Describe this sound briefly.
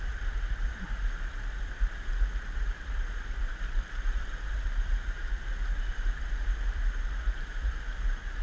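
Steady rushing of river current, with a constant low rumble underneath.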